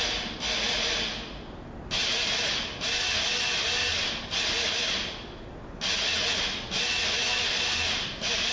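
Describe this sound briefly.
Small DC motors whirring in starts and stops, in short and longer runs, as they churn out an S.O.S. Morse code call. The motors wind thin wires that tug at perimeter trip alarms without setting them off.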